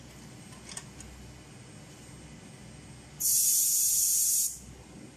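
Air hissing out of an electric scooter's front tyre valve in one burst of a little over a second, about halfway through: the valve is being pressed to let air out of an over-inflated tyre and soften it.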